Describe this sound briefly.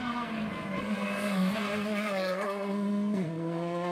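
Rally car engine under hard acceleration.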